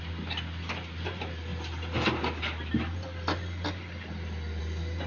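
Komatsu PC210 excavator's diesel engine running steadily, with sharp knocks and clatter of rock dropping into a steel dump-truck bed, a cluster of them in the middle and one more near the end.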